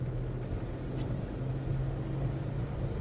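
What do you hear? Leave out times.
Road traffic on a rain-wet street: vehicle engines running.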